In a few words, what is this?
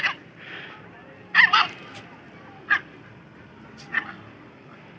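puppy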